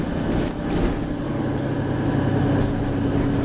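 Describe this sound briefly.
Interior of a city bus on the move: the engine and drivetrain run with a steady low drone and a faint whine that slowly shifts in pitch, over road rumble.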